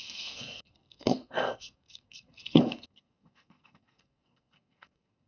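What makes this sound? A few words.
pencil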